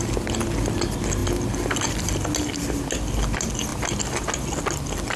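Close-miked chewing of a flaky puff pastry: a steady run of small wet mouth clicks and crackles, about two a second.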